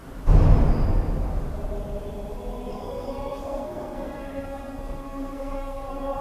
Inside the Church: a chorus, the smashing of the church door, people dropping coins for candles